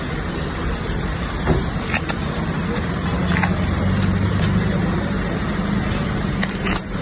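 Road traffic: a motor vehicle engine's low hum that swells about halfway through and eases near the end, with a few sharp clicks and taps.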